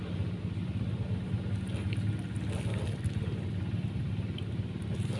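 Steady low drone of an engine running without change, with a few faint small ticks partway through.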